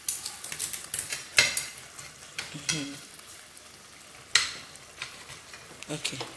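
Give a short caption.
Kitchen utensils clinking and scraping: a chef's knife cutting a tilapia into pieces on a ceramic plate and a metal spoon stirring a pot on the stove. Several sharp clinks.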